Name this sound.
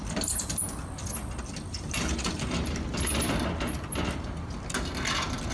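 cat claws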